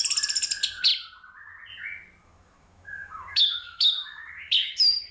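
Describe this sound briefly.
Orange-headed thrush singing loudly in phrases separated by short pauses. The phrases mix sharp high notes, fast rattling runs and lower warbled notes.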